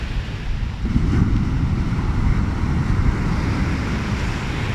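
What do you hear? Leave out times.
Sea waves breaking and washing up the shore in a steady rush, with wind rumbling on the microphone.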